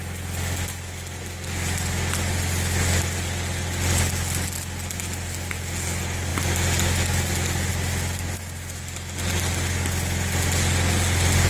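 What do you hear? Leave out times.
Stick welder's arc crackling as a rod is run on a steel bracket, getting louder and softer as the arc is struck and broken. Under it, the steady low drone of an engine running throughout.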